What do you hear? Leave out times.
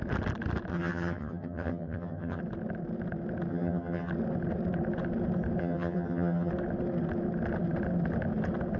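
Mountain bike ridden at speed, heard as steady wind rush and rolling and rattling noise on the bike-mounted camera's microphone.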